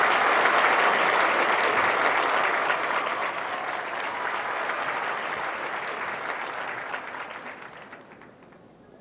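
Audience applauding, loud at first, then dying away over the last few seconds.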